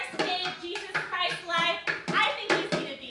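Sticks beating a drum rhythm on a plastic bucket, the strikes coming every few tenths of a second, with voices vocalizing over them.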